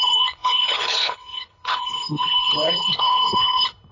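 Fluke Networks Pro 3000 tone probe sounding a steady high beep-like tone that cuts out briefly several times as its tip is run along the wire: the probe is still picking up the toner's signal on the traced wire.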